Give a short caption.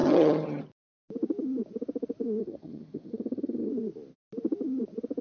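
A series of animal calls in three runs.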